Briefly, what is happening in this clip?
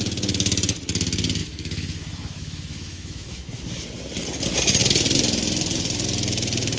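Small go-kart engine pull-started and catching at once, running unevenly for a moment.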